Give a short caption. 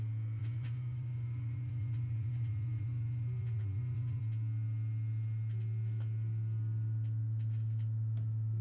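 Vinyl LP playing on a turntable: a loud, steady low hum dominates, with faint shifting notes above it and scattered clicks of surface noise.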